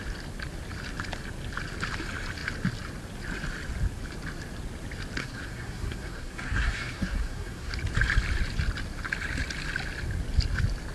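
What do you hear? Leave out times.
Shallow water splashing and sloshing in uneven surges as a hooked bonefish is played and brought in at the angler's feet, with low thumps of wind or handling on the microphone.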